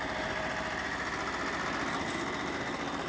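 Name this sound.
tractor engine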